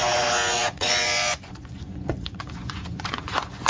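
Handheld corded electric scissors cutting along the edge of a padded mailing envelope. The small motor whines steadily for about a second, stops briefly, runs again for half a second and cuts off. After that come a few light clicks and rustles of paper.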